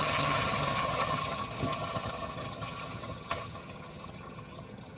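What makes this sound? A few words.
caramel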